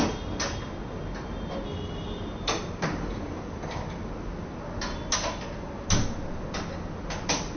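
Footsteps in flip-flops slapping on a hard marble floor: about ten sharp slaps at an uneven pace, often in quick pairs. A heavier knock comes about two thirds of the way through.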